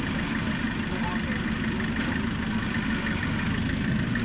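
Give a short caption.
Hyster forklift engine running steadily at low revs as the forklift creeps forward carrying a loaded pallet.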